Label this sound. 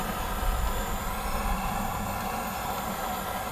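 lighter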